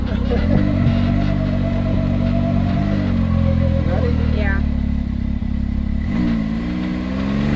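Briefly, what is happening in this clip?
Can-Am Maverick X3 side-by-side's turbocharged three-cylinder engine revving up and down as the machine drives through sand and water, heard close up from on board.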